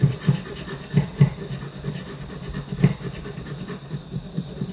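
Scratch-off lottery ticket being scraped with a flat metal edge: short, irregular scratching strokes, a few of them louder.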